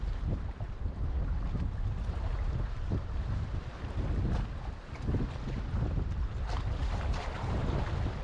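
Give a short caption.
Wind buffeting the microphone in a steady, gusting low rumble, with waves lapping against the rocks underneath.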